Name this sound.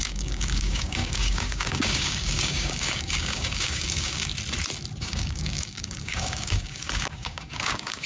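plastic packaging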